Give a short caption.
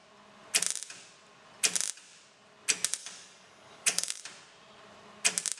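MIG welder laying short stitch welds on a car's sheet-metal body panel.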